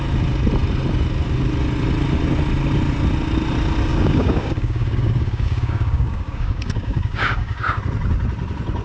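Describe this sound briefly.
Royal Enfield Himalayan's single-cylinder engine running as the motorcycle rides along a sandy dirt road.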